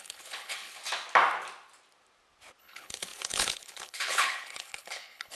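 Dry insulation and crumbling ceiling debris being pulled apart by a gloved hand between the joists: irregular crackling and tearing, with a loud crunch about a second in and a short pause just after.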